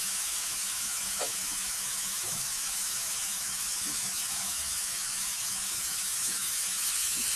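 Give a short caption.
Sliced onions and green chillies sizzling steadily in hot oil in a kadai, with a couple of sharp taps of a wooden spatula against the pan.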